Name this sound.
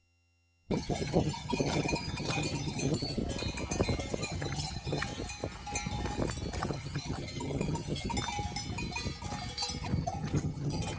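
livestock bell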